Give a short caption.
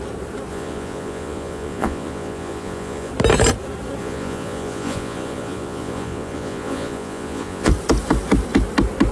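Honeybees buzzing steadily around the open hives.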